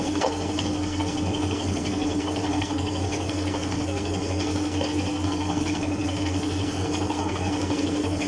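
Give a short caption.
Motor-driven noodle machine running steadily, its rollers pressing out a sheet of flour dough, with a constant hum and a steady tone.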